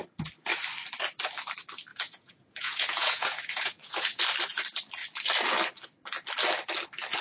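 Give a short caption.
Foil wrappers of Topps Chrome Jumbo baseball card packs being torn open and crinkled by hand.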